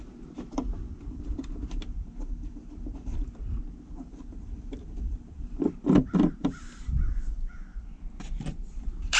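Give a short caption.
Irregular clicks, knocks and light rattles of hands handling a car speaker, its cable connector and mounting screws while fitting it by hand.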